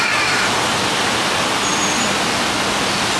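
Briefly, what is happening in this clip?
Steady outdoor background hiss.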